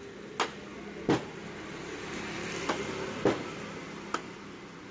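Green tender coconut being chopped open with a curved machete-like blade, held in the hand: five sharp chops spaced about a second apart, the second and fourth the loudest.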